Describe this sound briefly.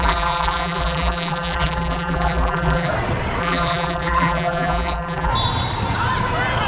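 Basketball game in a large hall: a ball bouncing on the hardwood court and many voices of players and spectators talking, with repeated brief high-pitched tones throughout.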